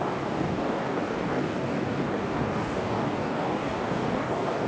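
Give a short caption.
Steady rush of stream water pouring over bare rock slabs at the lip of a waterfall.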